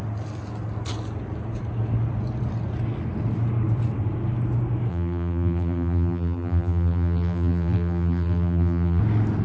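Low, steady engine rumble of a motor vehicle running nearby, growing louder through the middle and easing off near the end.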